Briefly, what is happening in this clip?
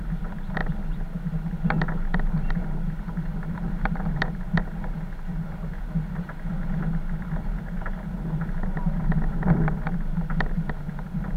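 Off-road vehicle driving slowly along a rutted dirt track, heard from a camera mounted on the vehicle: a steady low drone from the engine and running gear, with irregular knocks and rattles as it jolts over the ruts.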